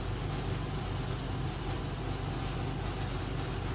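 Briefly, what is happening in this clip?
A steady low mechanical hum and rumble, even throughout, with no distinct events.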